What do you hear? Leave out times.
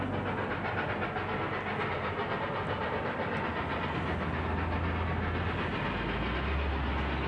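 Spokane, Portland & Seattle 700, a 4-8-4 steam locomotive, running with its passenger train, with rail clatter from the cars.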